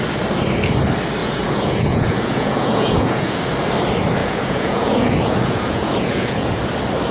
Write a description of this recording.
Men and machines at work on a road under the bridge. They're working on the public and private reconstruction after the Earthquake of 2009.